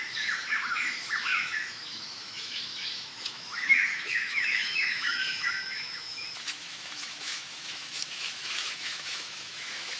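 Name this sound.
birds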